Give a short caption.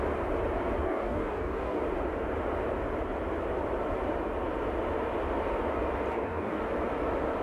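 Twin jet engines of a Boeing 777-200ER airliner running at taxi power: a steady rumble and hiss as the jet taxis ahead of take-off.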